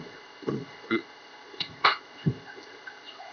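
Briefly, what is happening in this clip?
A few faint, scattered clicks and taps from fingers handling a laptop's screen cable and its small connector near the hinge.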